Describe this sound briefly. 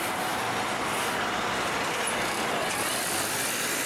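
Road traffic on a busy city street: steady noise of passing cars and buses that slowly builds.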